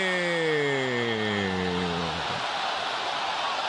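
A man's drawn-out cry sliding steadily down in pitch for about two and a half seconds, a commentator's reaction to a shot striking the post. It fades into the steady noise of a stadium crowd, which carries on alone.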